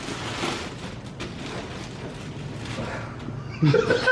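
Crinkling and rustling of plastic gift wrapping being torn open, with a sharp click about one and a half seconds in. Near the end a man laughs briefly.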